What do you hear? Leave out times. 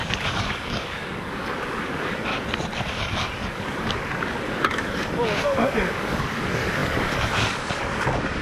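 River whitewater rushing and splashing around an inflatable kayak as it is paddled into a rapid, growing louder as the boat enters the rough water, with wind and spray buffeting the camera's microphone.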